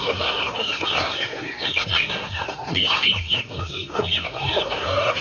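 A flock of chickens feeding, with many short, high clucks and peeps overlapping one another.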